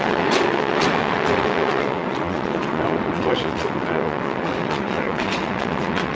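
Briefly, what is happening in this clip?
A long welded steel-tube gate being carried and set down on a trailer: scattered light metal clicks and knocks from the tubing and footsteps.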